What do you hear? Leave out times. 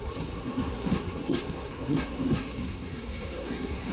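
Passenger coaches of an express train passing at speed: wheels clacking over rail joints in a steady repeating rhythm over a rolling rumble.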